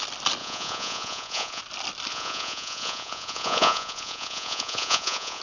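Plastic instant-noodle packets crinkling and being torn open by hand, several at once, with louder crackles about three and a half seconds in and again near the end.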